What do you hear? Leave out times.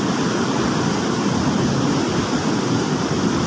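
Fast-flowing stream water rushing and churning over the rocks: a steady, unbroken noise.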